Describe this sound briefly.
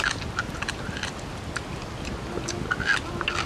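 Close-up eating sounds of a man biting into and chewing a piece of cooked pork.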